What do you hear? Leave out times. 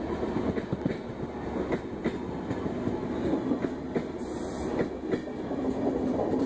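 Passenger coaches of a passing express train rolling by at close range on the adjacent track: a steady rumble of wheels on rail, with repeated clicks as the wheels cross the rail joints.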